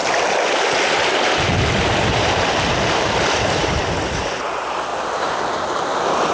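Sea waves washing and hissing against a rocky shore, with wind buffeting the microphone in a few low gusts.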